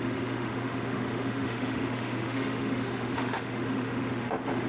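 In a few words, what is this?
fan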